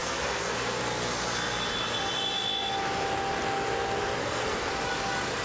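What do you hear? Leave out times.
City street traffic: cars passing and engines rising and falling in pitch as they pull away.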